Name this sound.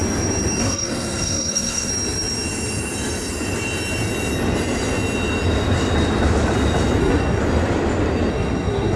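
freight train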